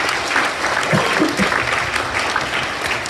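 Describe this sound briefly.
Audience of schoolchildren applauding.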